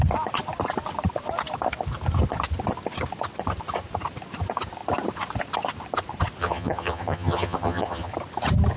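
Horses' hooves clopping at a walk along the trail: a steady run of sharp hoof strikes, several a second. A brief low rumble comes about eight and a half seconds in.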